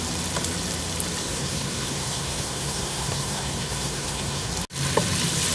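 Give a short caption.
Diced onion and ginger sizzling in a little hot oil in a stainless steel stockpot.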